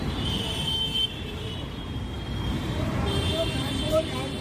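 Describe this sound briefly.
Street traffic noise: a steady rumble of engines and tyres.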